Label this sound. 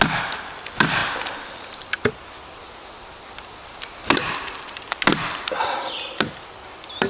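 knife batoning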